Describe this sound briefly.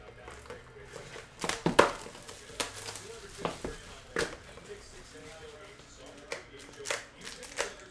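Trading-card packaging being handled: a few sharp snaps and clicks of cardboard.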